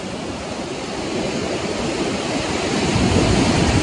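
Rough sea surf breaking and washing over rocks, a steady rush that swells louder about three seconds in.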